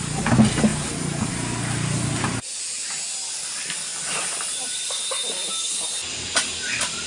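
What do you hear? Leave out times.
Hand tools working loose dirt: a hoe scraping and chopping into the soil and earth tipped out of a bucket, with scattered sharp knocks of the blade over a steady hiss.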